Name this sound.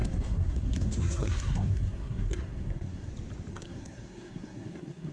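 wind noise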